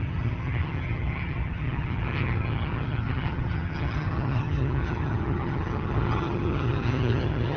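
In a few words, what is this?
jet airliner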